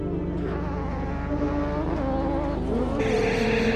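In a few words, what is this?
race car engine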